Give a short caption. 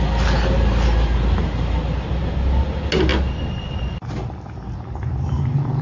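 A spatula stirring a pot of mung bean soup, with several sharp knocks and clinks against the metal pot.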